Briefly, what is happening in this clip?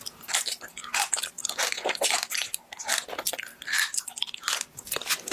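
Close-miked biting and chewing of candy.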